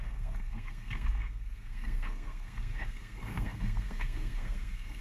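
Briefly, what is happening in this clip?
Loud rushing water and wind buffeting the microphone as a Musto Skiff sailing dinghy planes along, with a steady low rumble and scattered knocks and splashes against the hull.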